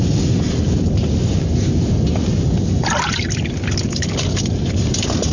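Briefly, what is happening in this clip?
Water sloshing and trickling in a hole drilled through the ice.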